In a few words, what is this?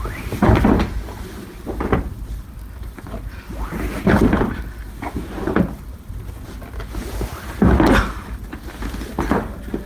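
rug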